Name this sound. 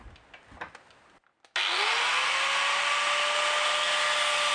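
angle grinder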